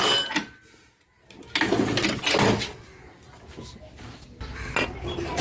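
Steel pieces clanking against a steel bench vise: a ringing metal clang at the start, a rattle with a heavy knock about one and a half to two and a half seconds in, and a lighter knock near the end.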